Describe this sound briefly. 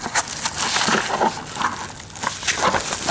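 Packaging being handled and unwrapped: irregular crinkling and rustling.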